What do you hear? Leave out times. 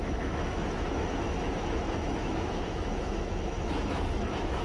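New York City subway car running, heard from inside: a steady heavy rumble of wheels on the track with scattered clicks and clatter and a thin high whine.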